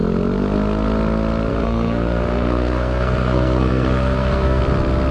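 Yamaha Aerox 155 scooter's single-cylinder engine running through a K'RACE Standard Racing exhaust, its note rising about half a second in and then holding steady.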